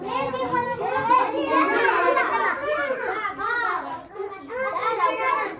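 A group of children chattering and calling out over one another, their high voices overlapping, with a brief lull a little past four seconds in.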